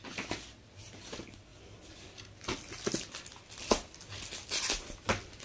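Comic books being handled, pages flipped and covers shuffled: faint paper rustling and crinkling with a few sharper flicks, the sharpest about four seconds in.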